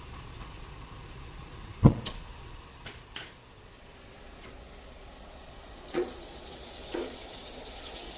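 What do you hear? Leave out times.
Pan and utensil clatter.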